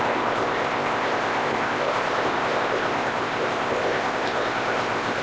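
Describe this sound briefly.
Shallow river running steadily over rocks, an even rushing of water.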